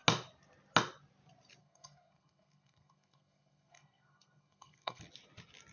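Two sharp clicks about a third of a second and a second in, then faint scattered taps and a few more clicks near the end, from a glue pot and brush being handled on a tabletop.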